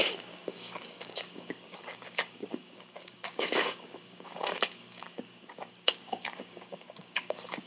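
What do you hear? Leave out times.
Close-up mouth sounds of eating spaghetti.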